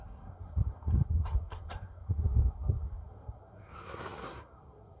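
A few low bumps and light clicks of a small tea cup being handled, then a short airy slurp about four seconds in as the tea is sipped.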